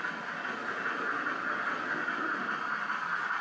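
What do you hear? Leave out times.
Model locomotive running on a 00 gauge layout: a steady hissing rumble that grows slowly louder.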